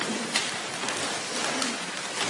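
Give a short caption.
A congregation stirring in the pews: a steady rustling hiss broken by a few sharp knocks and clicks.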